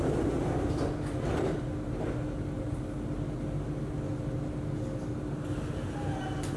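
Metro train's sliding passenger doors closing, ending in a single knock as they shut about a second in, then the steady hum of the standing carriage.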